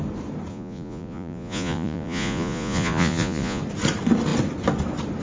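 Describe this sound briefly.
Handmade cardstock magic-cube photo card being handled, folded open and set down: irregular rustling and scraping of paper and card with light taps.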